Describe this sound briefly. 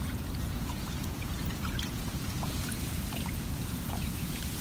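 Wet outdoor ambience after rain: a steady low noise with scattered faint ticks and drips, water dripping from the rain-soaked leaves.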